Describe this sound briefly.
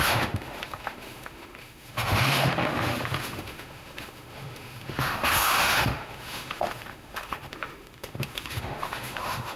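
Hands crunching and sifting crumbly, crispy chunks of teal gym chalk and cornstarch.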